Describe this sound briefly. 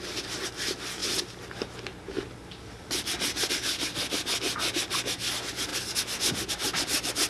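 Rubber-gloved hand rubbing oiled leather cream into a leather boot upper in quick, repeated strokes.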